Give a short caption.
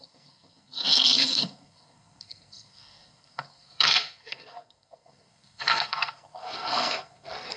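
Irregular small metallic clicks, clinks and short scrapes of a screwdriver and spade wire terminals against the plastic trigger-switch housing of a Makita impact driver as the wires are pried out and the parts are handled, about ten in all.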